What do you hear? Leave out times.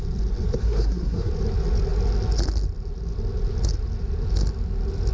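Wind buffeting a GoPro microphone on a road bike racing in a pack at about 24 mph: a loud, steady rumble mixed with road and tyre noise, with several sharp clicks scattered through it.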